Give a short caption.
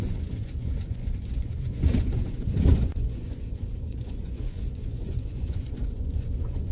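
Steady low rumble of a SsangYong Rexton Sports Khan pickup driving along an unpaved dirt road, heard from inside the cab.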